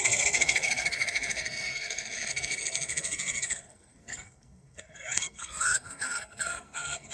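Radio-controlled toy truck's small electric motor and gears whining steadily as it drives, cutting out a little before halfway. Near the end come a run of short, repeated whirs as the throttle is pulsed.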